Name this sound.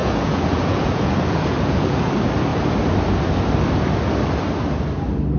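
indoor waterfall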